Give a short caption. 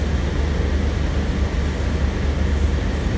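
Interior of a Sydney Trains K set double-deck electric train moving at speed: a steady low rumble of wheels on rail and running gear with no break.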